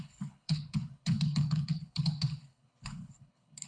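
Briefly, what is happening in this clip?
Typing on a computer keyboard.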